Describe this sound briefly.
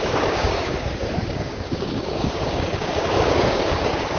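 Black Sea surf: small waves breaking and washing up the shore, the rush swelling and easing as each wave comes in, with wind rumbling on the microphone.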